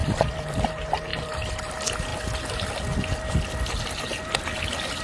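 Water trickling steadily from a dog-park drinking fountain into the metal dog bowl at its base.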